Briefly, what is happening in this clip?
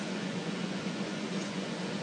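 Steady hum of fans in a small room.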